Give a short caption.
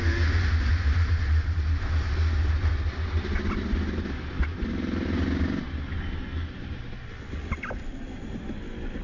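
Two-stroke motocross bike's engine revving hard and falling off over and over, the pitch climbing in repeated rising sweeps as the rider accelerates out of turns and over jumps. Heavy wind buffeting on the helmet-mounted camera's microphone runs underneath.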